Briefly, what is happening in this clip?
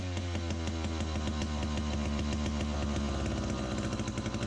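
Lancaster Pump 655 chainsaw's two-stroke engine running steadily on the bench.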